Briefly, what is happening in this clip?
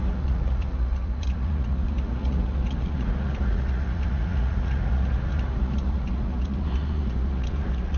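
Toyota Land Cruiser 70-series cruising at highway speed, heard from inside the cab: a steady drone of engine and tyre noise whose engine pitch shifts a little now and then.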